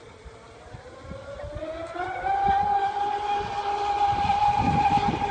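Whine of the RC speedboat's twin TFL 5684 1200kv brushless motors at speed. It climbs in pitch about one and a half seconds in, then holds a steady high note while growing louder. A low rumbling noise builds under it near the end.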